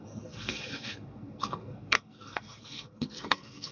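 Paper and card stock rustling and sliding on a desktop as pieces are handled, with a few sharp light taps in between.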